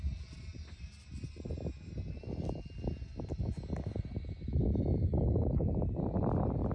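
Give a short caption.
Gusty wind buffeting the microphone.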